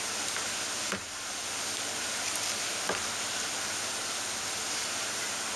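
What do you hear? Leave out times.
Steady hiss of background noise, with a few sharp clicks as the hands handle the crab bait, wire needle and hook.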